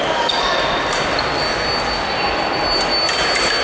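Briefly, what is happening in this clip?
Foil bout on a hardwood gym floor: sharp stamps and thuds of the fencers' feet and occasional clinks of the blades.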